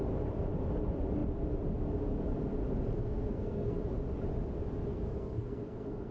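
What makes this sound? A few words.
rumble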